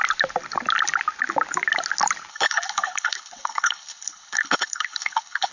Lithuania, Vilnius, on a tiny ice
contact microphones placed on a tiny ice of the river's edge
30 January 2013